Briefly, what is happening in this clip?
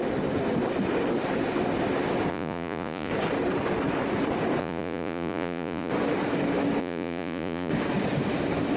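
Steam-hauled passenger carriages rolling slowly over curved track and pointwork: continuous wheel-on-rail running noise with occasional clicks over rail joints and a wheel squeal.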